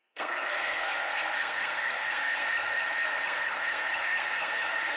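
Garden tractor engine cranked by its electric starter, turning over steadily with a fast even rhythm but not firing, with fuel squirted straight into the carburetor.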